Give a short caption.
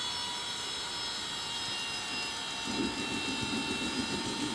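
Small RC jet turbine being spun up by its starter during the automatic start sequence, with a steady high-pitched whine.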